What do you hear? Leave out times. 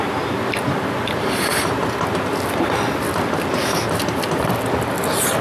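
Close-up eating sounds of a person eating rice by hand: fingers mixing rice on a plate, and chewing with many small clicks and wet mouth noises.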